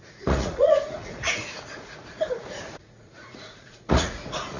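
Dull thumps of a thrown pillow striking, three times: about half a second in, a second later, and just after four seconds as the pillow hits the phone. A short laugh comes between the first two.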